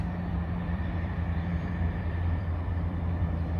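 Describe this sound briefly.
Steady low rumble of outdoor background noise.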